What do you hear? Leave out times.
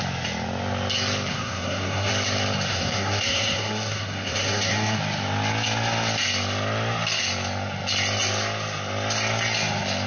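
Backpack brush cutter engine running throughout, its pitch rising and falling as the throttle is worked, with repeated sharp ticks and clatter as the blade strikes brush and stems.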